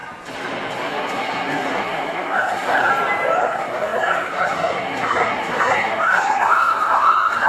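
A woman's repeated short yelps and squeals, each rising in pitch and then levelling off, coming faster and louder toward the end and played over the hall's speakers, with a steady noisy background underneath.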